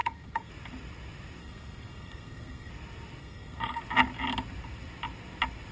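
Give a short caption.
Scattered light mechanical clicks, ticks and creaks from the cockpit of a stationary midget race car over a low steady background.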